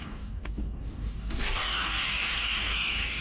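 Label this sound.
fishing reel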